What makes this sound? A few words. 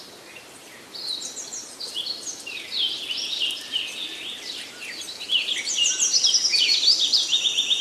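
bird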